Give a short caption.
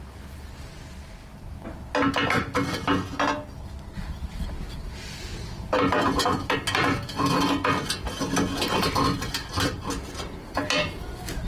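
Glazed ceramic pieces grinding and clinking against each other as a yellow ceramic part is twisted and worked into the neck of a ceramic vessel.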